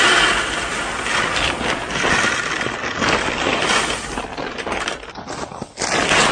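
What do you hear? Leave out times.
Whole corn kernels pouring from a bag into a Boss Buck deer feeder's hopper.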